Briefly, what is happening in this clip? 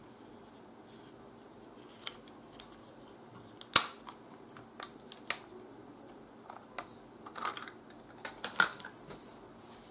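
Sharp plastic clicks and snaps as a Lamax X7.1 Naos action camera is handled and taken out of its waterproof housing. The clicks come irregularly.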